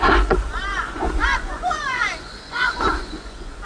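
A faint run of short bird calls, each rising then falling in pitch, after two brief knocks just under half a second in.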